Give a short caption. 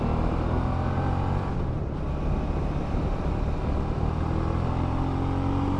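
Suzuki V-Strom 650 XT's 645 cc V-twin engine running under way, with steady road and wind rumble.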